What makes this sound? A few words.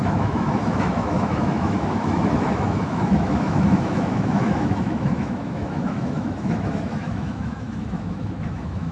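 light-rail train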